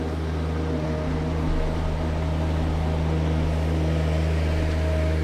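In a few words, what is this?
loader engine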